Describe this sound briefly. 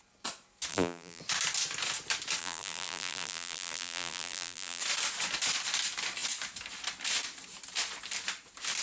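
Butcher paper crinkling and rustling.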